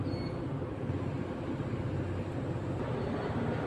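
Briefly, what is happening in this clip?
Steady drone of heavy power-plant machinery running, an even noise with a low hum in it.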